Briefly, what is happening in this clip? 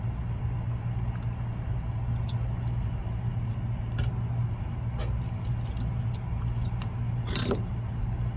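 Small scattered clicks and taps from fly-tying tools and thread being handled at a vise.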